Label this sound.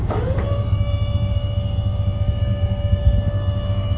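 hydraulic pump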